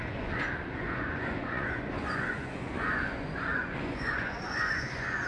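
A crow cawing over and over, about two caws a second, above the steady low rumble of a passenger train rolling slowly.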